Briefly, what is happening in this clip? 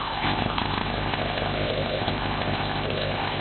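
Steady hiss with a faint whine that wavers up and down in pitch again and again, typical of an FPV quadcopter's motors changing speed with the throttle, heard over a low-quality analog video-link recording.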